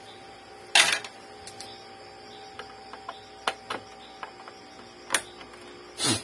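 Scattered knocks and clicks of a screwdriver against the plastic casing of an opened Epson L3110 printer, the loudest about a second in and several lighter ones after, over a faint steady hum.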